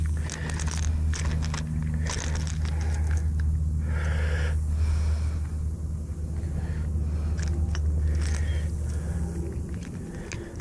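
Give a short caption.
Scattered sharp clicks, scrapes and rustles of close handling noise over a steady low hum.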